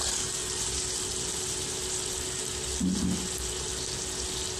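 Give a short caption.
Spiced onion masala sizzling in oil in a wok as potato pieces and bitter gourd strips are added, with a steady hum underneath.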